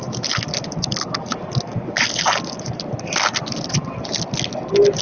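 Foil wrapper of a Panini Clear Vision football card pack crinkling and tearing as it is pulled open by hand, with louder crackles a little past two seconds and again about three and a half seconds in.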